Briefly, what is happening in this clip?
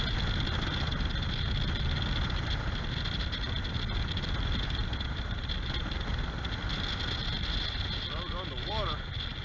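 Motorcycle riding at road speed: wind buffeting the camera's microphone over the bike's steady engine and road noise.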